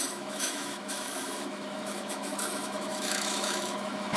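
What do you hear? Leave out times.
Wood lathe running while a hand-held turning tool cuts into the spinning wood blank: a continuous scraping of shavings over the steady hum of the lathe.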